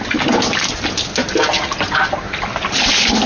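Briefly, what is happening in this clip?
Water splashing and dripping as a man washes his face with handfuls of water from a plastic mug, in a run of short splashes.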